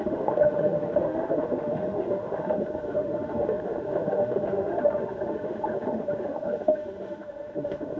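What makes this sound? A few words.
underwater noise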